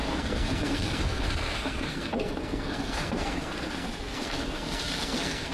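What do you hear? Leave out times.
Wind buffeting the microphone and the rumble of a bike being ridden over a forest trail, with a few sharp knocks from bumps.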